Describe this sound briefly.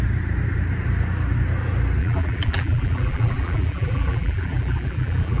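Absima Sherpa RC scale crawler's electric motor and drivetrain whirring steadily as the truck crawls slowly over a rock, over a steady low rumble.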